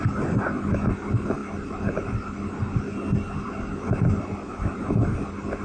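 Scattered soft thumps and clicks, about eight or nine at uneven intervals, over a steady low electrical hum.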